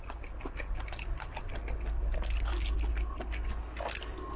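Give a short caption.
Close-miked chewing and slurping of noodles with sausage: wet mouth smacks and clicks throughout.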